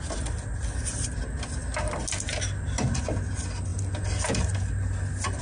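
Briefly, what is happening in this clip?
Hands working car dash wiring: scattered small clicks and rubbing as wires and plastic spade connectors are pulled and handled, over a steady low hum.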